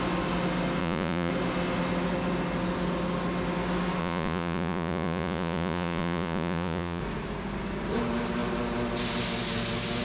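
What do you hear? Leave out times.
Engine machinery running steadily, a constant hum made of several held tones.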